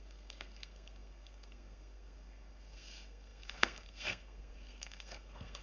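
Thick slime being kneaded and stretched by hand, giving scattered sticky clicks, small pops and crackles, the loudest a sharp crackle about three and a half seconds in followed by a brief squish.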